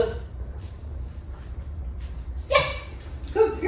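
Three short, high-pitched vocal sounds: one about a third of half a second in, one about two and a half seconds in, and one just before the end, over a steady low hum.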